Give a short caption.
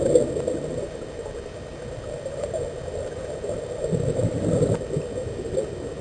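Scuba regulator exhaust bubbles, recorded underwater.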